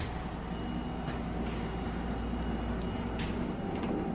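Steady low mechanical hum filling the room, with a few faint light clicks.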